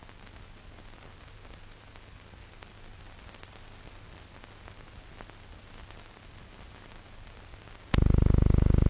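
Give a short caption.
Hiss and crackle of an old newsreel film's blank soundtrack.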